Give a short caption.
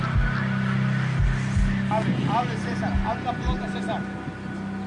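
Distant shouting voices of players and coach on a soccer training pitch, short indistinct calls over a steady low hum.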